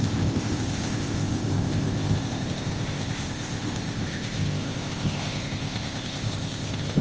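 Motorcycle engine running steadily while riding through floodwater, with a continuous rush of churned water.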